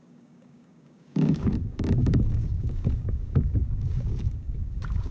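A hooked largemouth bass splashing at the surface beside a kayak as it is brought in, with water slapping and knocks against the hull. The sound starts suddenly about a second in, after a quiet start.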